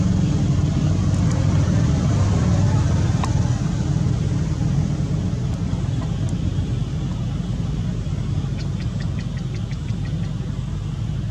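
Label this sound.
vehicle engine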